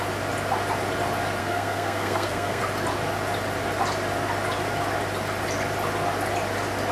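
Aquarium filter running: a steady low hum with water trickling and a few faint drips.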